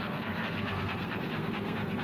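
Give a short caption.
Crushed ice and salt rattling steadily inside a cloth-wrapped ziploc bag as it is shaken to freeze the milk into ice cream, over a low steady hum.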